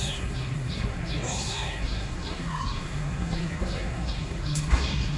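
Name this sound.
cat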